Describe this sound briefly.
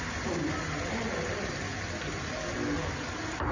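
Sauce cooking in a pan on a gas hob, a steady hiss, while more sauce is poured in from a bottle and stirred with a wooden spoon.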